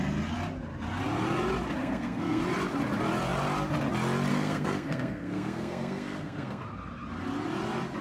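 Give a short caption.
Chevrolet Silverado pickup doing donuts.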